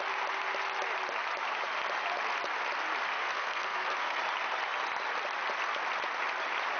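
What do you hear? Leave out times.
A large stadium crowd applauding steadily, thousands of hand claps merging into a continuous wash of sound.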